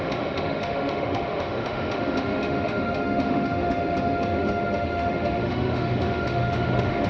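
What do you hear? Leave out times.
LDH1250 diesel-hydraulic locomotive approaching with its engine growing steadily louder, with steady tones.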